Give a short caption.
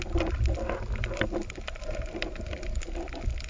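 Underwater sound through a camera's waterproof housing: a steady low rumble of moving water with many scattered clicks and crackles.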